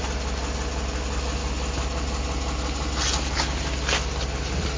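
Vehicle engine idling steadily, a low hum, with a few light clicks between about three and four seconds in.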